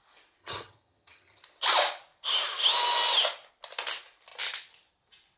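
Cordless drill-driver spinning up briefly, then running steadily for about a second, with light clicks and knocks of parts being handled around it.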